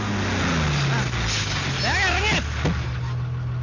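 Bus diesel engine running down as the bus pulls in and stops, its pitch falling. A high brake squeal and a rush of air-brake hiss come near the middle.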